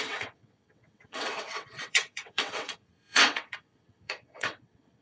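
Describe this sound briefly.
Steel plates and metal tools handled on a metal workbench: a few short scrapes.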